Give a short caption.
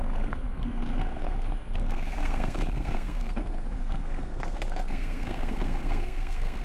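A Specialized Stumpjumper Evo mountain bike ridden along a dirt trail, heard from a handlebar-mounted camera. Wind rumble on the microphone and tyre noise run steadily, with frequent sharp clicks and knocks mixed in.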